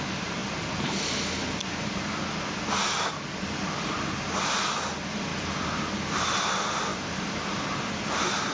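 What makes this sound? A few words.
breathing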